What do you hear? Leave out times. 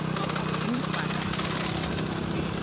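Motorcycle engine running steadily while riding, with wind and road noise.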